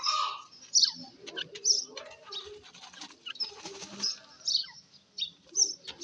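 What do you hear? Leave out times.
Grey francolins giving short, irregular chirps and calls, with bursts of feather flutter as a bird shakes itself in the dirt.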